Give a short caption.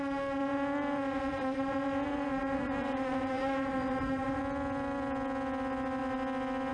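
QAV400 quadcopter's motors and propellers buzzing in flight, heard from its onboard camera: a steady hum with a strong low note and a stack of overtones, wavering slightly in pitch.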